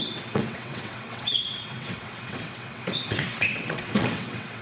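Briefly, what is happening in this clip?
Fencing with steel longswords: a run of sharp knocks and clashes, some briefly ringing, with short voices calling out in between.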